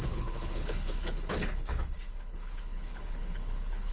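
City bus engine idling with a steady low rumble inside the cabin, with two sharp knocks about one and a half seconds in.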